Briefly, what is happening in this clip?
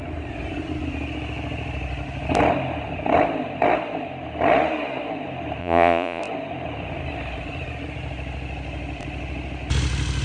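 2005 Cagiva Raptor 1000's V-twin engine, through twin Remus Grand Prix exhausts, being blipped again and again from idle.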